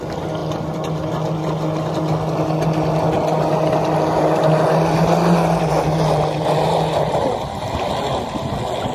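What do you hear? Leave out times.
Small motor of a radio-controlled jet ski running with a steady hum over rushing, splashing water and wind.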